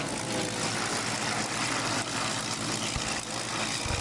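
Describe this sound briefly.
Supermarine Spitfire's Rolls-Royce Merlin V12 engine running on the ground at low revs as the fighter taxis.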